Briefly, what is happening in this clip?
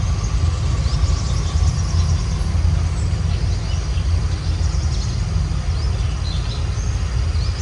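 A loud, steady low rumble, with birds chirping and trilling high above it several times.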